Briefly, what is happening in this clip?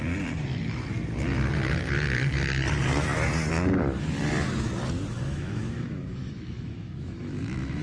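Dirt bike engines on a motocross track revving up and down, pitch rising and falling with the throttle and gear changes.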